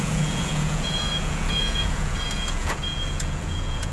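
Cabin sound of a Honda Mobilio on the move: a steady low rumble of its four-cylinder engine and the road. Over it, a short high beep repeats about twice a second, some beeps longer than others.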